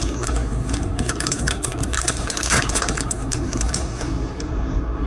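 Foil wrapper of a trading-card pack crinkling and crackling as it is pulled open by hand and the cards are slid out, a run of small sharp crackles and clicks.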